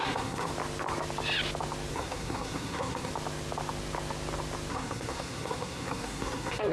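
Horse galloping: quick, irregular hoofbeats, with a brief high squeak about one and a half seconds in and a loud cry that falls in pitch near the end.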